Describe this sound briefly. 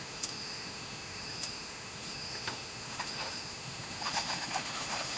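Lemongrass stalks being peeled and cleaned by hand.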